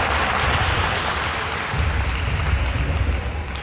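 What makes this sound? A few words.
applause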